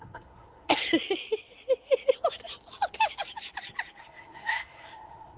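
Breathless, high-pitched laughter in quick short pulses. It starts about a second in and thins out into scattered wheezy gasps.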